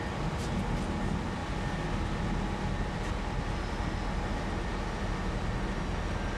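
Excavator's diesel engine running steadily, an even low mechanical hum.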